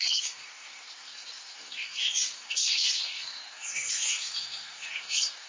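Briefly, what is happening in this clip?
A flock of budgerigars chirping and chattering, many short high calls overlapping throughout.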